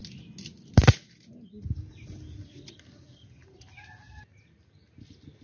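Hard-boiled eggs being cracked and peeled by hand over a steel plate and basin: a sharp knock about half a second in, then softer taps and clicks.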